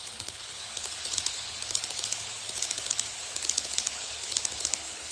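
HO-gauge model train running along the layout track, its wheels making a rapid, irregular clicking over the rail joints, with a steady low hum underneath.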